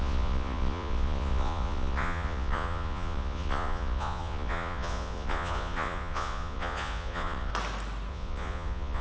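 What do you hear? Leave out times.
Table tennis ball knocked back and forth between bats and table.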